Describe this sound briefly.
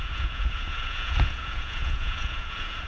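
Mountain bike rolling fast down a dirt trail, with wind rushing over the helmet camera's microphone and the tyres rumbling.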